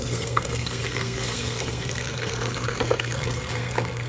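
Hot herbal tea poured from a pan through a mesh tea strainer into a steel cup: a steady splashing trickle of liquid, with a few small clicks.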